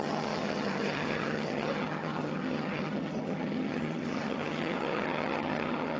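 Avro Vulcan bomber flying past, the steady noise of its four Rolls-Royce Olympus turbojets.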